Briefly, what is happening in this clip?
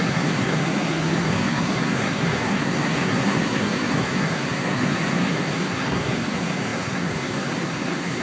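Piper Tomahawk's Lycoming O-235 four-cylinder engine and propeller heard from inside the cockpit: a steady drone with heavy air noise.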